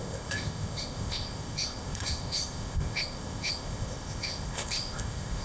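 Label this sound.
bird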